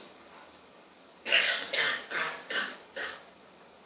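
A person coughing, a quick run of about five coughs starting about one and a half seconds in, the first the loudest and the rest trailing off.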